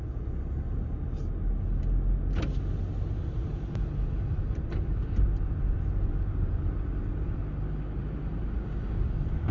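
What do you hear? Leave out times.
A car driving along a road: steady low engine and tyre rumble.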